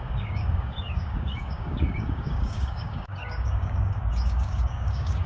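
Small birds chirping in short, quick calls, about two a second, that pause midway and resume near the end, over a steady rushing background noise with a low rumble.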